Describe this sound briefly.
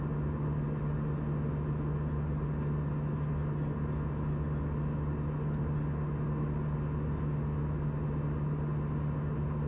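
Steady cabin noise of an Airbus A320 airliner in flight: the constant drone of the engines and airflow, with a strong low hum that does not change.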